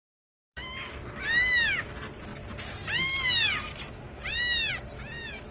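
Young kittens mewing: about five high-pitched mews, each rising then falling in pitch, starting about a second in.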